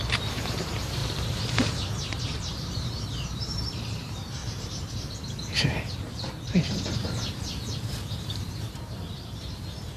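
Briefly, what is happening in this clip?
Outdoor yard ambience with small birds chirping now and then.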